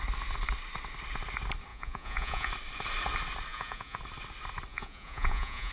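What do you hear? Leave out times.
Skis hissing and scraping over snow during a downhill run, with wind buffeting the camera microphone.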